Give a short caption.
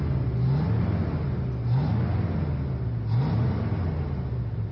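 Carbureted V8 fed by a Holley 4160 four-barrel carburetor, warmed up to operating temperature with the choke open, idling while the throttle linkage is blipped by hand.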